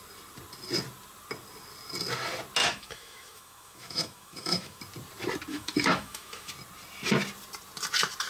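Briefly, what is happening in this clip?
Small metal spreader knife clinking and scraping against a ceramic plate while spreading frosting around a cake's edge: irregular light taps and scrapes.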